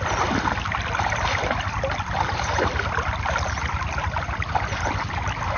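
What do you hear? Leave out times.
Shallow river water flowing and splashing.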